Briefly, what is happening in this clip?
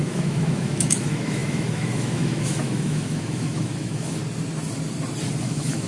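Light metallic clinks and clicks as a steel brake caliper bracket and its bolts are handled and fitted by hand onto a motorcycle's front fork.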